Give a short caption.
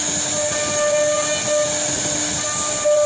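CNC router spindle running while its bit carves a wooden door panel: a steady high hiss with a humming cutting tone that swells and fades as the bit bites into the wood.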